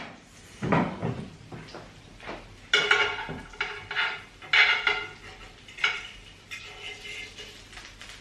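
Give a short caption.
A metal fork clinking and scraping on a ceramic plate and a stoneware baking tray as a meatball is lifted onto the plate. The clatter comes in several short groups of strokes, some ringing briefly.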